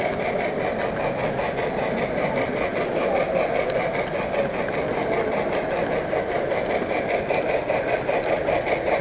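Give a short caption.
Model train running on the layout: a steady mechanical whir of its motor and wheels rolling on the track, picked up from a camera riding on the train.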